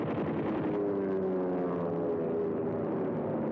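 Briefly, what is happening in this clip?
Loud, continuous drone of WWII piston-engine warplanes, its pitch sliding up and down as aircraft pass and manoeuvre. The sound is dull and cut off in the highs, as on an old film soundtrack.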